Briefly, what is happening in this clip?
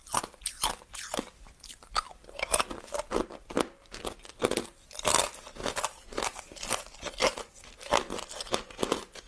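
Hard clear ice being bitten and chewed close to a lapel microphone.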